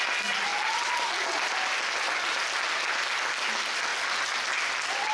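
Audience clapping steadily, a hall full of applause.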